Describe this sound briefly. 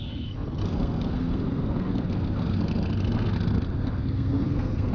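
Motorcycle riding on the road with wind rushing over a helmet-mounted microphone.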